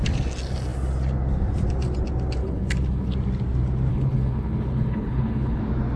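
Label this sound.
rumble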